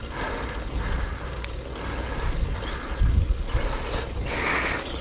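Wind rumbling on the camera microphone over tyre and drivetrain noise from a bicycle climbing a paved road, with a stronger gust about three seconds in.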